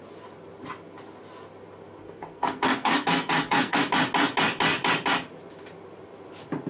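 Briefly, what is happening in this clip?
A cooking utensil stirring and scraping in a frying pan: light scattered clicks.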